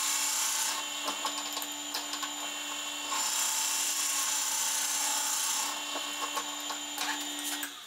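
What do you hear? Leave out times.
Forstner bit boring into an apricot-wood blank turning slowly on a wood lathe set at its lowest speed.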